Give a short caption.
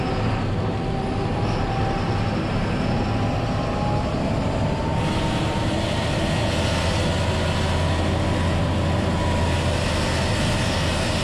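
John Deere 7530 tractor's diesel engine running steadily under plowing load, heard inside the cab, with a thin whine that drifts slightly up and down in pitch.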